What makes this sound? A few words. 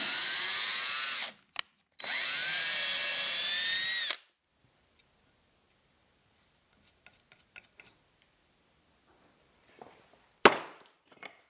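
drill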